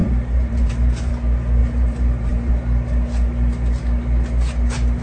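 A steady low electrical hum pulsing about four times a second, with a few faint soft ticks now and then, typical of water dripping from an acclimation airline into a bucket.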